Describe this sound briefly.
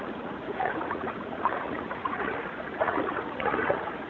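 Floodwater sloshing and splashing faintly and unevenly as someone moves through it.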